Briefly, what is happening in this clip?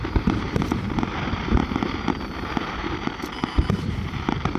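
Fireworks display: after a quiet moment come a few single bangs and a short falling whistle.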